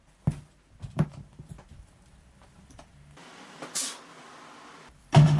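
Three heavy thuds about a second apart, followed by fainter clicks, then a low hiss with one brief swish. A drum-led beat cuts in suddenly about five seconds in.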